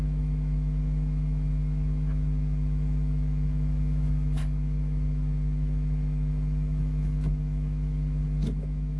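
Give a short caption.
Steady electrical hum from the nest-box camera's audio line, a low drone with a constant buzz above it, with a few faint clicks from movement in the box.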